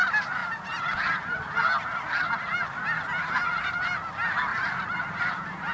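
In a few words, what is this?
geese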